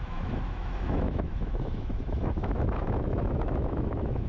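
Heavy wind noise on the microphone from travelling in a moving vehicle, with steady road rumble underneath.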